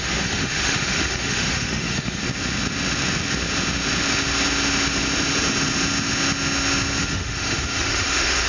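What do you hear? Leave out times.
Align T-Rex 600ESP radio-controlled helicopter running, heard from a camera mounted on its nose: a loud, steady whine of the motor and main rotor as it lifts off and climbs. The pitch of the whine shifts a few times, most clearly about a third and half way through.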